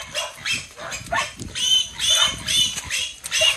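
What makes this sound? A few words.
pig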